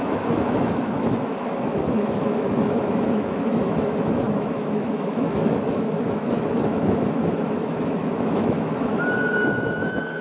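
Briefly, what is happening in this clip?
Narrow-gauge Rhaetian Railway train heard from an open observation car: steady running noise of the wheels on the rails, with wind.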